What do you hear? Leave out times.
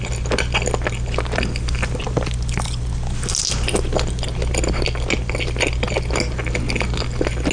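Chewing and biting of a Trolli Planet Gummi, a gummy shell with a red liquid filling: wet mouth sounds with many short sharp clicks.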